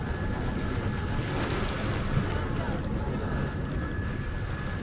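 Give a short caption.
Boat travelling on a canal: a steady low motor hum with water and wind noise, unchanging throughout.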